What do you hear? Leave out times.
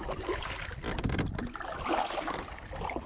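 A kayak being paddled.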